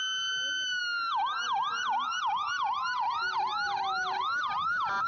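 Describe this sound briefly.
Fire truck siren.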